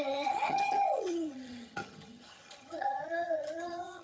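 A young child's wordless vocalizing: a long call that rises and then slides down in pitch, followed by wavering babbling.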